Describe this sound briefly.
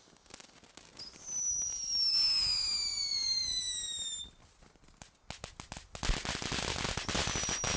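Two Funke Mini Cuckoo multi-effect firework fountains going off one after the other. Each sprays with a falling whistle over a dense spitting crackle.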